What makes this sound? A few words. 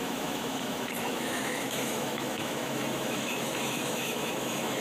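tin can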